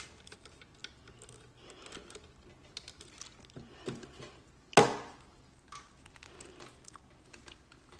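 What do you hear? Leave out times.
Handling noise of a wireless microphone receiver and its cables and plugs: scattered small clicks, taps and rustles.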